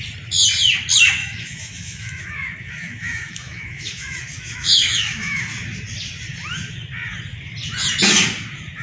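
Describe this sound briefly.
Mynas calling.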